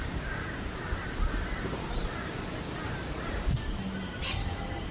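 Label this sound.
crow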